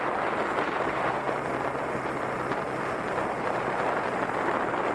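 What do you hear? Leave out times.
Steady wind rush over the microphone of a moving motorcycle. Underneath it, the Honda Rebel 250's parallel-twin engine runs at a steady pitch while cruising.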